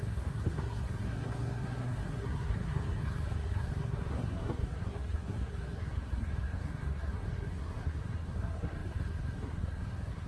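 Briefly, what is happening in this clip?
Vehicle engine running steadily at low, even revs, with a few light knocks from travel over a rutted dirt track.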